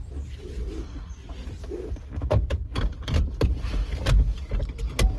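A seatbelt is pulled across and buckled in a truck cab: a scatter of clicks and knocks through the second half, the loudest about halfway through.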